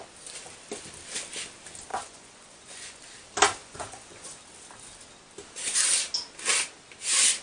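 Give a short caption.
Sliced apples being scraped out of a plastic mixing bowl with a spatula and dropping into a metal baking pan: irregular soft taps and clunks.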